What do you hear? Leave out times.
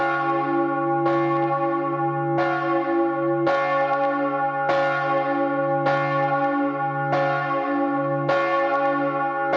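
Large bronze church bell, the Michaels-Glocke cast in 1950 by Georg Hofweber, swinging and ringing on its own, heard close up in the belfry.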